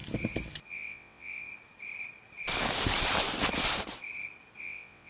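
Crickets chirping steadily, about two high chirps a second. In the middle, a louder rustling burst of noise lasts about a second and a half and briefly covers the chirps.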